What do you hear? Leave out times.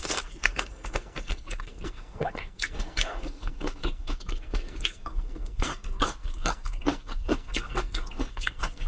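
Close-miked chewing and biting into whole marinated shrimp, shells and all: a dense, continuous run of crunchy clicks.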